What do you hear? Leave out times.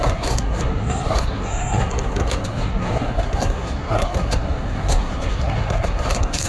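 Peltonen Ranger Puukko M07 knife shaving curls down a wooden stick to make a feather stick: repeated short scraping strokes.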